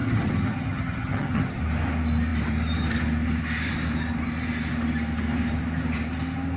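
Tata Hitachi EX215 excavator's diesel engine running steadily under load as the machine digs at a rock face. High-pitched metallic squeals come in between about two and four seconds in, and there is a brief knock near the end.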